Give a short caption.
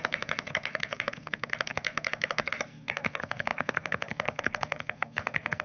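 Fast typing on a Bakeneko60 mechanical keyboard with lubed Akko CS Ocean Blue tactile switches.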